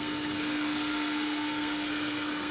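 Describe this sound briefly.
Four-spindle CNC wood bowl lathe running, turning several wooden bowls at once: a steady machine whine over dense cutting noise.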